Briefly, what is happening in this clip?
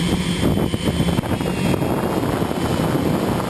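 Multirotor drone's electric motors and propellers whining steadily, heard from the camera on board, with wind buffeting the microphone.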